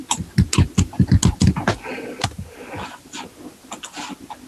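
Quick run of about a dozen sharp clicks at a computer keyboard and mouse in the first two and a half seconds, then a few fainter scattered clicks.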